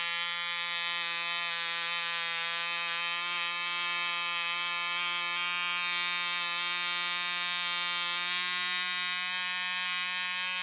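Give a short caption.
1960s 1cc ME Heron model diesel engine running steadily at high speed: a high-pitched, even buzz with many overtones. Its compression screw is being adjusted by hand while it runs.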